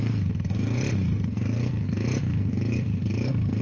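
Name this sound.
motorcycle engine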